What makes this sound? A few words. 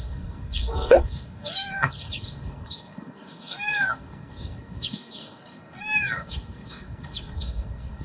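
kitten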